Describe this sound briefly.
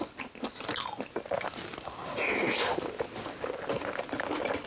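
Close-miked chewing of a mouthful of kimchi cream fried rice: a dense run of quick, moist mouth clicks.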